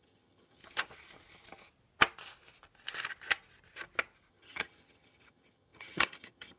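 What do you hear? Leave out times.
A square of white A4 paper being folded and creased by hand: irregular bursts of rustling and crinkling with many sharp crackles.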